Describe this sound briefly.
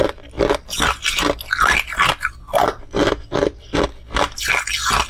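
Close-miked ice eating: hard ice blocks cracking and crunching between the teeth and being chewed, a rapid run of sharp crunches with short pauses between bites.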